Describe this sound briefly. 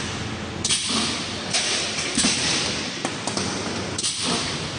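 Pneumatic reinforcing-mesh welding machine running.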